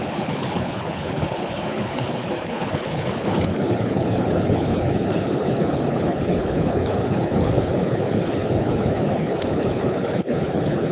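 Steady rushing of a fast river, with scattered faint crackles from a small wood fire.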